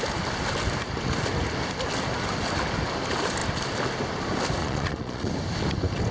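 Wind buffeting the microphone, with the wash of small surf at the shoreline behind it.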